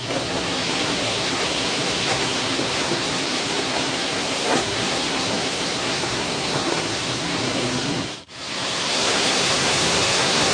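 Steady, even outdoor hiss with no distinct event in it, brightest in the upper range. It drops out sharply for a moment about eight seconds in, then resumes.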